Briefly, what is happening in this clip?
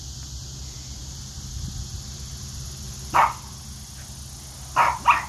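A dog barking at a cat.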